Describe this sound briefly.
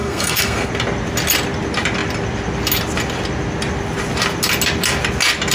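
Steel chain links, a metal ring and a horseshoe clinking and rattling against each other and a perforated steel welding table as they are handled.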